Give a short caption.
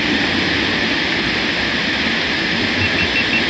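Steady rushing hiss.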